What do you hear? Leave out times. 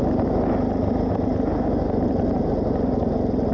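Suzuki DR-Z400S single-cylinder four-stroke engine running steadily while the bike is ridden slowly, heard from a camera mounted on the bike.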